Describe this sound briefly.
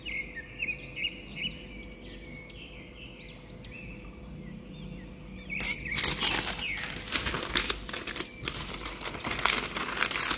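A sheet of thin printed sandwich wrapping paper being folded and creased by hand on a silicone mat, rustling and crinkling in stretches.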